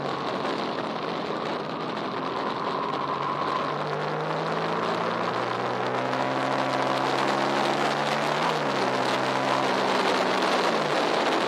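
Racing engines running on a circuit. One engine climbs in pitch as it accelerates and drops sharply at gear changes about eight and a half and eleven seconds in, over the steady sound of other engines.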